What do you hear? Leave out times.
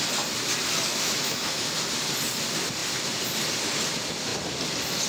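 Loaded coal wagons of a goods train rumbling and clattering steadily past on the next track.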